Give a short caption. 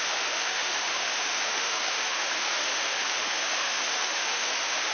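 Creek water pouring over a low rock ledge in a small waterfall: a steady, even rushing splash.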